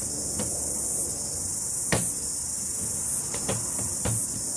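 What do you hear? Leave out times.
The upturned plastic lid of a polypropylene rubbish bin being pressed and snapped down onto the bin's rim, giving a few sharp plastic clicks and knocks.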